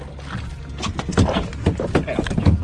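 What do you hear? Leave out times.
Irregular knocks and handling noise on a small fishing boat, over a steady low hum.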